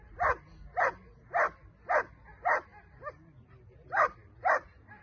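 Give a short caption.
Giant schnauzer barking at the protection helper, the bark-and-hold of Schutzdienst protection work.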